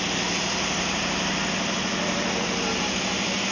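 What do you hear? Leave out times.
Diesel engine of a stationary train idling with a steady drone, with a murmur of voices mixed in.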